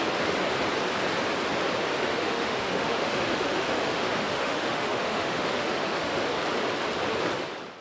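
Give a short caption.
Metolius River water rushing steadily, an even hiss of flowing water.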